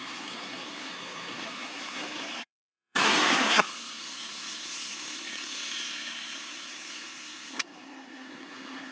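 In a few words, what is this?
ambient noise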